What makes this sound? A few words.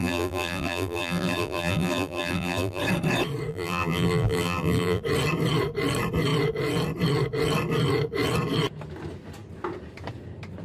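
hand file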